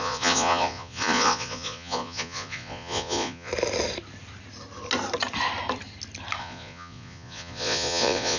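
Close-up eating sounds: metal spoons clicking and scraping in bowls, with chewing and a couple of longer slurps of hot pot soup at irregular moments.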